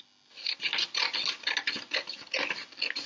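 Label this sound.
scissors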